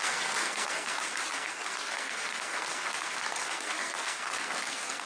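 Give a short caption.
A large seated audience applauding, many hands clapping steadily.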